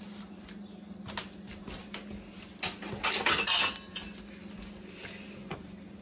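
A spatula knocking and scraping against a mixing bowl and a nonstick frying pan, with a loud burst of clattering dishes about two and a half seconds in, then a few lighter taps as the eggs are pushed around the pan.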